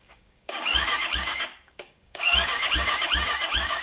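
The Xmoto 250 four-stroke's electric starter cranks the engine in two bursts: a short one about half a second in, then a longer one of nearly two seconds. A whine comes with a low thump at each compression stroke, and the engine does not fire. The starter turns again after its stuck carbon brushes were freed.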